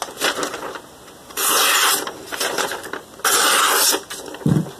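Kitchenaid 7-inch santoku, just sharpened on a 1000-grit Shapton stone, slicing through thin paper twice to test the edge, each cut a short hiss under a second long. The edge catches at a couple of small hang-ups, as expected before further refining.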